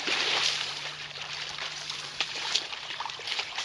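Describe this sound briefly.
A swimmer swimming in place in an above-ground pool: repeated splashing of arm strokes and kicks.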